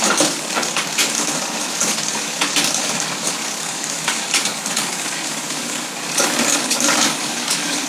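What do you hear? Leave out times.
Scattered, irregular clicks, light knocks and clatter of tools and bicycle parts being handled in a home workshop.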